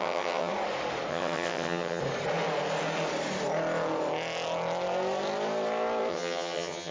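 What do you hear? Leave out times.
Subaru Impreza hillclimb car's engine at high revs as it drives past under full attack. The pitch rises and falls through throttle lifts and gear changes.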